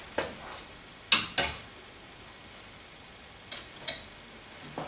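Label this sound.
tyring machine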